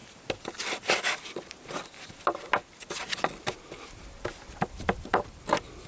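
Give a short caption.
Hands patting and pressing flatbread dough on a round wooden board, with scattered light taps and knocks of the board and a wooden rolling stick against a wooden table.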